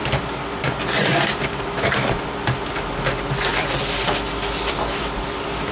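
Sheets of cardstock-weight scrapbook paper being slid, shifted and lifted on a rotary paper trimmer, with light clicks and knocks of handling. A louder sliding scrape comes about a second in.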